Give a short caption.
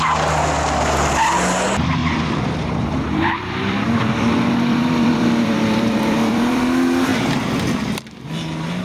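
BMW E46 Compact rally car's engine revving hard, the pitch climbing and dropping again and again through gear changes and lifts as it threads a chicane. Tyres squeal and skid on the tarmac.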